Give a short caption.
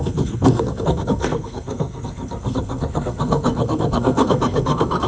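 The back of a pair of scissors is rubbed quickly back and forth over a self-adhesive vinyl decal on a wooden block, a steady scratching that burnishes the vinyl down so it sticks.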